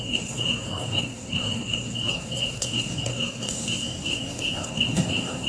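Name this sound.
cricket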